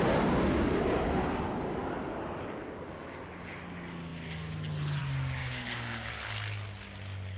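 Propeller aircraft flying past: a loud rush at the start fades over a few seconds. The engine note then falls in pitch and settles into a steady low drone near the end.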